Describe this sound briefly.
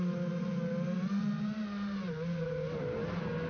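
The brushless motors and propellers of a 5-inch FPV quadcopter (iFlight Nazgul Evoque F5) buzzing, the pitch rising and falling constantly with the throttle.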